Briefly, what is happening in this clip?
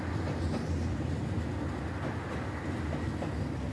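JR Shikoku 2700 series diesel multiple unit pulling slowly into the platform close by.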